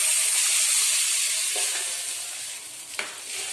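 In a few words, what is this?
frying pan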